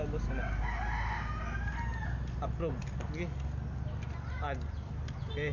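A rooster crowing once, a drawn-out wavering call of about two seconds starting about half a second in.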